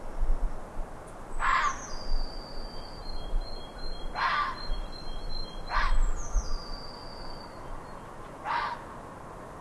A lone fox in heat during a spring night in norway while birds are chirping their heads off